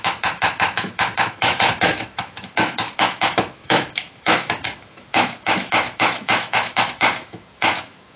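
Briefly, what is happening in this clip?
Computer mouse clicking over and over, the clicks irregularly spaced.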